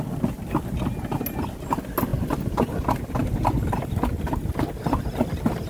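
Horse's hooves clip-clopping in a quick, even rhythm on a paved lane as it pulls a cidomo (horse cart), over the steady low rumble of the cart rolling.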